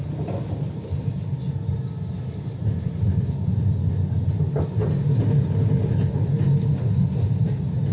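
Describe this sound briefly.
Tram running along the rails, heard from inside the car: a steady low rumble of wheels and running gear with scattered light clicks.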